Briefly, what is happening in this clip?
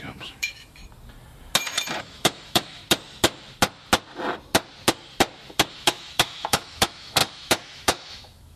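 Hammer blows on a steel punch knocking the old bearing race out of a Subaru R180 differential side-bearing housing.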